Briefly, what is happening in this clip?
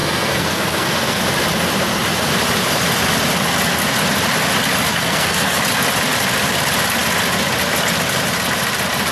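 Kubota DC-105X rice combine harvester running as it cuts and threshes rice: a steady engine drone under a broad mechanical whirr.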